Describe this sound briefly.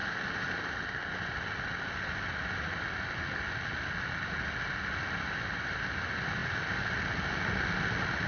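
Microlight aircraft's engine and propeller running steadily in flight, with wind rushing over the microphone.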